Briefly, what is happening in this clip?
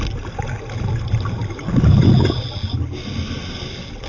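Underwater.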